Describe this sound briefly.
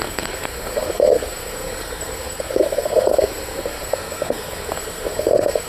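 Stream water heard through an underwater camera.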